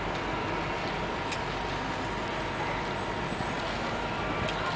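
City transit bus driving past, its engine running steadily under an even wash of street traffic noise.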